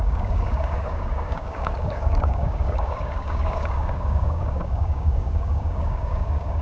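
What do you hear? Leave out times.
Muffled underwater sound of moving water: a steady low rumble of water against the camera.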